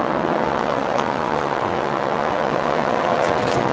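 Road traffic going by: a steady rumble of car engines and tyre noise.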